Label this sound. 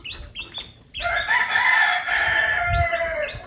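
chicken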